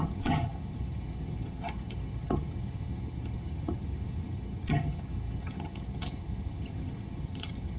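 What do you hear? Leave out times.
Handling noises from a circuit board and soldering tools on a wooden desk: scattered sharp clicks and taps.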